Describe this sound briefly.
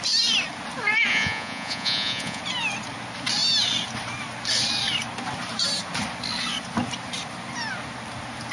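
Kittens mewing.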